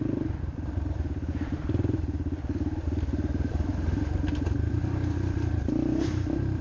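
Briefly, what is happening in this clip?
Yamaha TT-R230 dirt bike's single-cylinder four-stroke engine running under a riding load on a wooded trail, its revs rising and falling with the throttle. A few sharp clicks and clatters come through over it.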